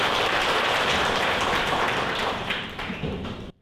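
Audience applause: many people clapping at once, tapering off and then stopping abruptly just before the end.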